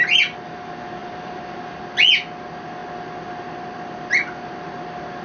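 Cockatiel giving short whistled calls: a quick double call at the start, another about two seconds in, and a shorter one about four seconds in, over a steady faint hum.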